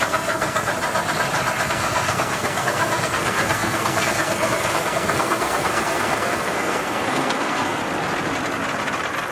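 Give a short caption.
One-foot gauge 0-4-2 tank steam locomotive running, a steady hiss of steam over mechanical running noise.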